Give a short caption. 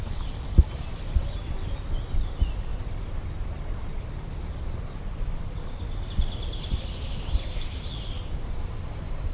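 Outdoor park ambience.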